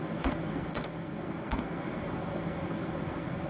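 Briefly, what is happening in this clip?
Keys of a computer keyboard being typed one at a time, unevenly spaced.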